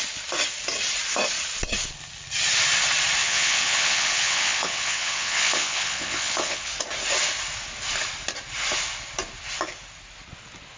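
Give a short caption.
Meat frying in oil in an iron wok, with a metal spatula scraping and clanking against the pan as it is stirred.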